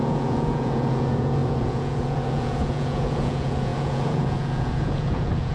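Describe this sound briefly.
Yamaha 300 four-stroke V6 outboard motor being throttled up.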